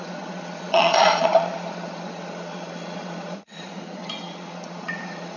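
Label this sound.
glass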